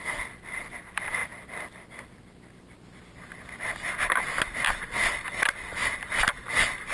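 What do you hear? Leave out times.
A camera mounted on a walking dog being jostled.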